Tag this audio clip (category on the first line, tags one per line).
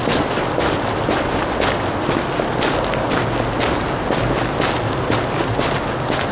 Soundscapes > Urban
footsteps
sidewalk
walking